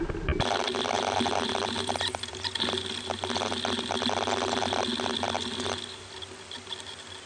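Fast-forwarded audio from a fishing kayak on open water: water and handling noises sped up into a rapid, high-pitched jumble of clicks and splashes. It starts abruptly about half a second in and cuts off abruptly near the end.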